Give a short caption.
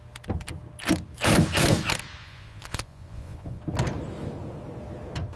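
A string of sharp mechanical clunks and clacks as a car seat frame is set down onto its metal floor rails and fastened.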